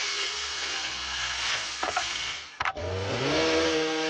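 Chainsaw running loud. A little under three seconds in it drops out for a moment, then revs up and holds at a steady high-speed whine.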